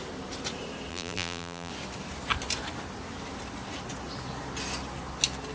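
Metal tongs knocking and scraping inside a clay tandoor, giving scattered clicks and scrapes. The two sharpest clicks come about three seconds apart.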